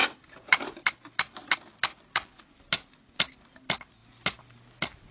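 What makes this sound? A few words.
knocking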